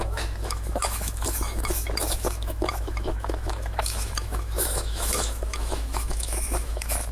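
Close-up eating sounds: slurping and chewing braised squid, with wooden chopsticks repeatedly clicking and scraping against a ceramic bowl. A steady low hum runs underneath.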